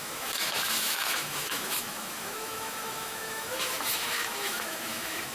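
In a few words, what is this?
rustling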